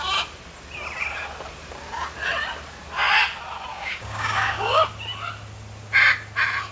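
Macaws squawking: a run of short, harsh calls, one after another throughout.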